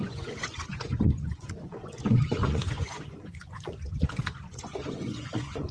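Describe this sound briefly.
Water sloshing against the hull of a small boat, with irregular knocks and bumps.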